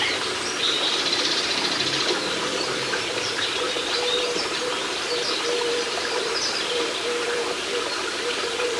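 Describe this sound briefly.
Small garden songbirds calling and twittering.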